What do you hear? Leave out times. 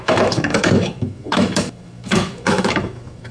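Irregular light clicks, taps and clacks of a wine cellar refrigerator's metal rack slide rail and its plastic clip being worked loose and unclipped from the cabinet wall, a few louder clacks among them.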